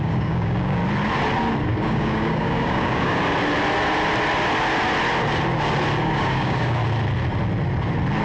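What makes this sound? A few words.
race car engine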